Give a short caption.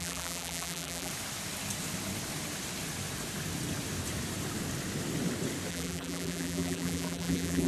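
Heavy thunderstorm rain pouring steadily.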